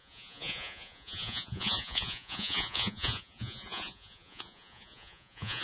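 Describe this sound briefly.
A paper sheet on the table rustling and crinkling in short, irregular bursts as a strip of dough is rolled up on it by hand.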